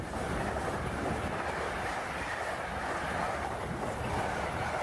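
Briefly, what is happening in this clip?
Freight train of intermodal wagons passing at speed on the track beside the platform.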